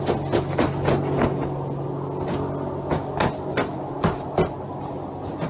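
A series of sharp knocks, about four in quick succession in the first second and a half, then about four more a little under half a second apart from about three seconds in.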